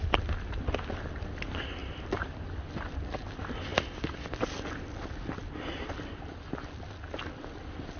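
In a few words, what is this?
footsteps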